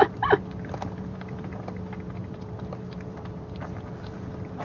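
French bulldog puppy licking whipped cream from a small cup: faint, irregular wet tongue clicks. A person's voice sounds briefly at the start.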